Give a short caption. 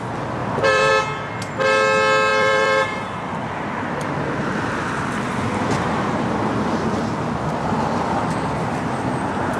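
Vehicle horn honking in two bursts, a few short toots each ending in a longer blast, over a steady background hiss.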